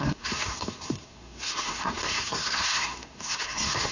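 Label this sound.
book pages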